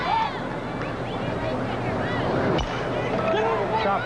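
Crowd chatter and voices in a ballpark's stands, with one sharp aluminum bat striking a pitched baseball about three-quarters of the way through, putting a ground ball in play.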